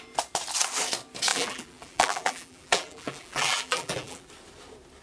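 Hand tools and an electrical cable being handled and set down on a steel-topped workbench: a run of irregular clicks, knocks and scrapes that thins out near the end.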